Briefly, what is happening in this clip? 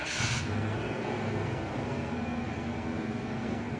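Duramax 6.6 L LML V8 turbo diesel starting.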